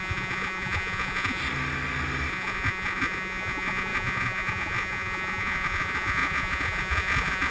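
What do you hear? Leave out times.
Snowmobile engine and track running steadily at trail speed, heard from on the sled.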